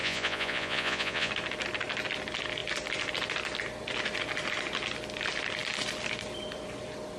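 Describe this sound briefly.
Soft plastic flour bag crinkling in the hand as flour is shaken out of it, a dense run of small crackles in spells with short pauses. A faint steady hum runs underneath.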